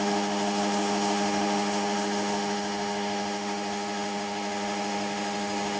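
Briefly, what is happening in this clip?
Homemade end mill with two APMT carbide inserts milling a shoulder in cold-rolled steel on an old milling machine: a steady, loud, multi-toned whine over the spindle's low hum.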